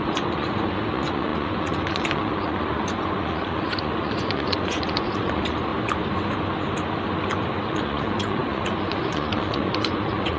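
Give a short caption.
A person chewing and biting food, eating chicken and rice by hand, with many small scattered mouth clicks and smacks over a steady background hiss and hum.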